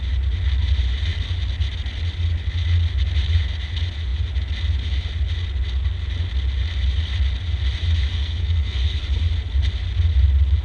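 Wind buffeting the microphone of a camera on the bow of a moving motor cruiser, a fluctuating low rumble over a steady hiss of water along the hull.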